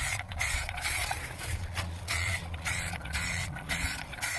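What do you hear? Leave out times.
Rust-Oleum chrome spray paint hissing from an aerosol can in many short bursts with brief pauses between them, as the headlight housings are coated.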